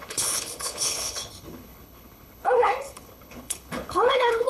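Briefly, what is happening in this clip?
Plastic clicks and clacks from a toy foam-dart blaster being worked by hand.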